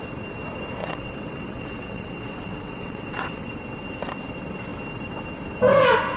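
Insects chirring in a steady high tone, with a few faint ticks. About five and a half seconds in, a short, loud voiced call, pitched and falling slightly, lasting under half a second.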